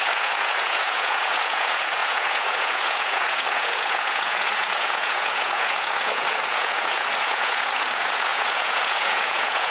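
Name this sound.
audience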